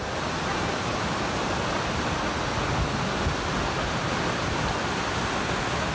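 Fast mountain creek rushing over rock through whitewater: a steady, even rush of water, with a brief low thump about halfway through.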